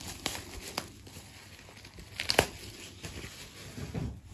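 Paper and packaging rustling and crinkling as a 2023 paper calendar is handled and unwrapped, with a few sharp ticks, the loudest about two and a half seconds in.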